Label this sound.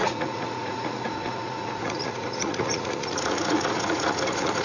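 drill press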